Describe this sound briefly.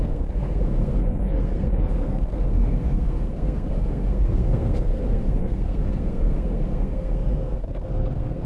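Steady low rumble of engine and road noise inside a truck's cab at highway speed, with a faint steady hum above it.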